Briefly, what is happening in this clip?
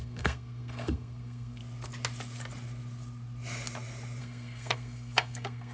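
Scattered light clicks and knocks of card boxes being handled and set down on a tabletop, over a steady low hum.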